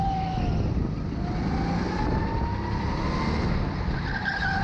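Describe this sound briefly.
Go-kart engine heard from the driver's seat, its pitch rising and falling as the throttle opens and closes through the corners, with high gliding tyre squeals in the turns.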